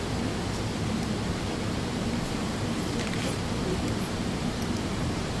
University of Colorado Boulder, Regent Drive, Boulder, CO, USA - Mac Computer Lab
Typing in the Mac lab next to a printer
14 February, 04:39